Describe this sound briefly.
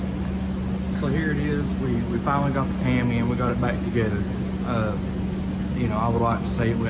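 A man talking over a steady low hum.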